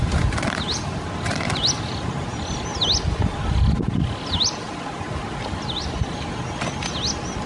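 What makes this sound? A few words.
bird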